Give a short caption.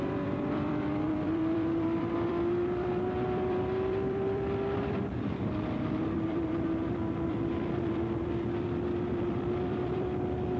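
Porsche 936 race car's turbocharged flat-six heard from the cockpit, accelerating hard out of a slow corner.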